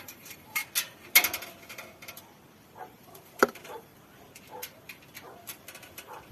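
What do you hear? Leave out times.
Scattered clicks and knocks of rabbit-cage parts being handled during assembly.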